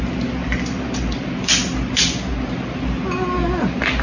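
Two sharp cracks about half a second apart, then a softer click near the end: crab shell being broken open by hand.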